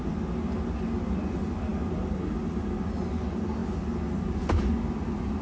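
Steady low machine hum, with one sharp knock near the end, after which the sound cuts off abruptly.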